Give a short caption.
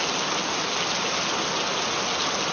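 Steady rain: an even hiss with scattered faint ticks of single drops, unchanging throughout.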